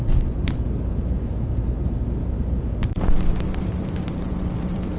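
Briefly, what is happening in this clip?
Street sound picked up by a handheld camera while walking.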